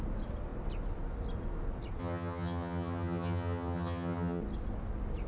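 Outdoor park ambience: a steady low rumble, with a small bird giving short, high, falling chirps about every half second.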